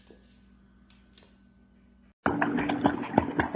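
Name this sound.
dog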